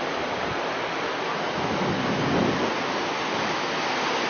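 Ocean surf washing onto a beach: a steady rushing noise that swells a little about two seconds in.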